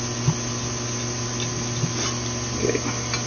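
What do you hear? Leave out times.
Occasional light metallic clicks of a screwdriver turning a power valve into the cast-metal fuel bowl of a Rochester 2G (2-jet) carburetor, over a steady background hum. About eight sharp clicks are spread out.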